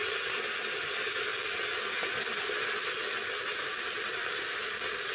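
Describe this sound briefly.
Steamed spinach frying in a pressure-cooker pot.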